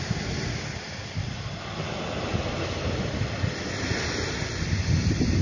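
Sea surf washing onto a sandy beach, with wind buffeting the microphone in a low rumble; the surf grows louder near the end.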